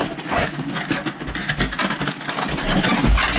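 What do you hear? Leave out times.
Cardboard packaging and a clear plastic display case being handled: irregular rustling, scraping and clicking as the case is slid out of its box.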